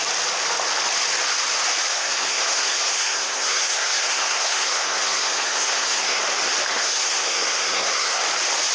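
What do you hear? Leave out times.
Wind buffeting the microphone over the rush and slap of choppy water along a small boat's hull as it moves.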